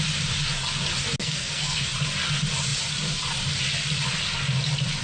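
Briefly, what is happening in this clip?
Tap water running steadily from a single-lever faucet into a vessel sink, splashing over hands being washed under the stream.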